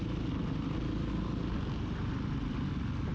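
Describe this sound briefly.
2016 KTM 500 EXC's single-cylinder four-stroke engine running steadily as the dirt bike is ridden off-road.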